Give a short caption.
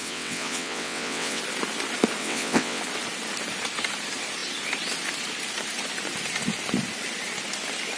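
Steady monsoon rain falling, an even hiss dotted with sharper drop taps.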